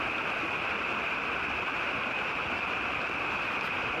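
Steady rushing of a shallow river's current over riffles, an even hiss with no distinct events.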